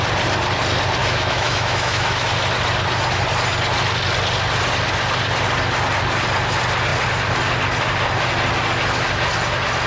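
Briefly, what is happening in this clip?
Lead diesel locomotives of a heavy freight train working under power as they pull the train away, a steady engine drone that slowly fades as they recede. The freight cars roll past as the drone fades.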